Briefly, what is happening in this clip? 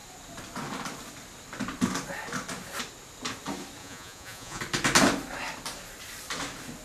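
Knocks, bumps and rubbing from a vinyl-covered wooden cabinet being forced into a very tight pressure fit.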